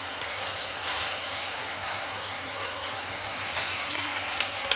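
Masoor dal fritters deep-frying in hot oil in a pan: a steady sizzle with small crackles and pops, more of them near the end.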